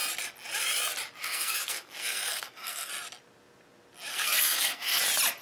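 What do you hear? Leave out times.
Gate opener's motor and worm-drive gearbox turned over by hand in repeated short strokes, the gears and screw rubbing and whirring.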